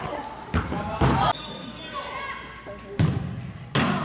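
Soccer ball being kicked and thudding in an indoor arena: a few sharp thumps, one about a second in, another just after, and a louder pair near the end, each with a short echo off the hall's walls. Players' voices call out between them.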